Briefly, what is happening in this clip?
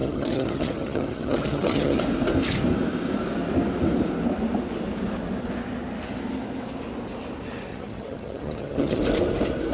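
TTC streetcars passing close one after another: their steel wheels rumble on the rails, with scattered sharp clicks from the track.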